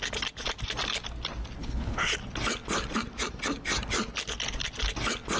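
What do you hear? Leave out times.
A dwarf hamster crunching and nibbling hard dry food bits, a fast irregular run of loud crackling clicks in clusters with brief pauses.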